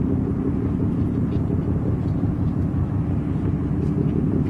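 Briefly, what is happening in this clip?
Low, steady drone of a Ro-Ro ferry's diesel engine as the ship sails past at cruising speed.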